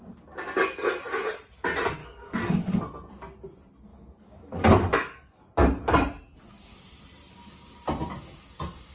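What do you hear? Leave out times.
Metal pots and pans clattering and knocking as they are handled and taken down from a kitchen cupboard, in several irregular bursts.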